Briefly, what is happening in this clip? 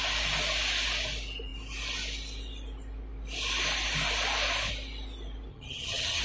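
Kimchi fried rice sizzling in a frying pan, a hiss that swells and drops away several times, over a faint steady low hum.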